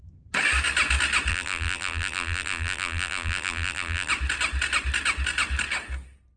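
Suzuki LTZ400 single-cylinder four-stroke engine cranked on its electric starter with the spark plug out and throttle open, for a compression test, so it spins without firing. The starter runs with an even pulse of about three a second as each compression stroke pushes against the gauge. It starts abruptly about half a second in and stops just after six seconds.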